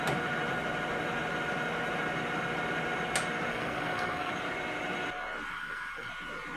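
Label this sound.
lathe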